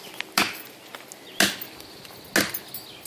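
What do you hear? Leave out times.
A Cuma battle cleaver chopping into the trunk of a live, wet pine tree.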